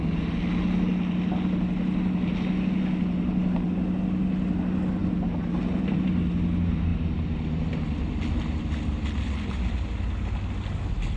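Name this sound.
diesel pickup truck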